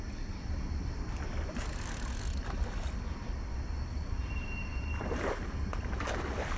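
A hooked catfish splashing at the water's surface in a few short bursts as it is reeled in close, over a steady low wind rumble on the microphone.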